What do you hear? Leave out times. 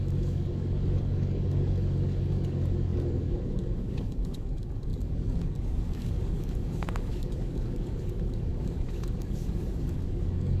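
Four-wheel-drive vehicle driving on a dirt track, heard from inside the cabin: a steady low rumble of engine and tyres.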